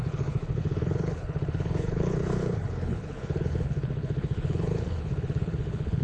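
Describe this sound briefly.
Motorcycle's single-cylinder engine running at low speed on a rough dirt trail.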